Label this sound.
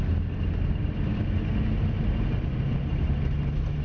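bus engine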